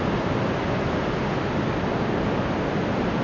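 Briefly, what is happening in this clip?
Ocean surf washing and breaking against shoreline rocks, with wind noise on the microphone.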